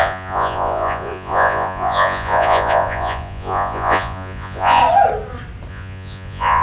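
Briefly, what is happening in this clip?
A dog barking in repeated bouts, with faint bird chirps.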